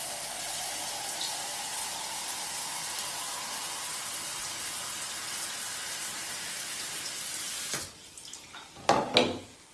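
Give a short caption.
Handheld shower head spraying water steadily, filling a plastic squeeze bottle, the pitch of the filling rising slowly as the bottle fills.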